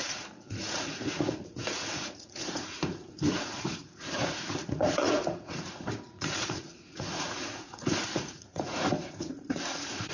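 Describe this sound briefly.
A hand mixing raw cauliflower florets with dry flours and spice paste in a plastic bowl: irregular rustling, squishing strokes.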